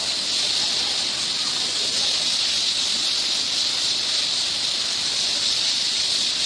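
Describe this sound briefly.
High-pressure washer jet spraying water over a car, a steady hiss of spray that does not let up.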